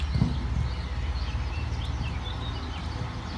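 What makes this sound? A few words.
outdoor ambience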